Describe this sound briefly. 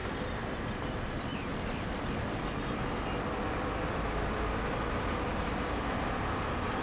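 Steady background rumble of a busy airport, with no distinct aircraft pass or single event standing out.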